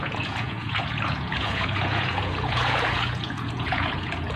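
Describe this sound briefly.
Shallow pond water splashing and trickling in repeated short bursts as hands scoop floating azolla out of it and the water drains back.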